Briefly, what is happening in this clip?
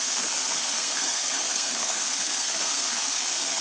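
Small waterfall: thin streams and drops of water falling off an overhanging rock ledge and splashing into a shallow pool below, a steady, unbroken splashing hiss.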